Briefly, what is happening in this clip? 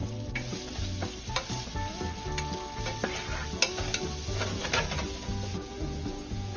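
Sliced onions sizzling as they fry in hot oil in a nonstick pan, stirred with a wooden spatula that scrapes and clicks against the pan.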